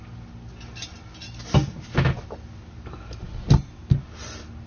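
Four short knocks and bumps of the camera being handled and moved, the loudest about three and a half seconds in, over a low room hum.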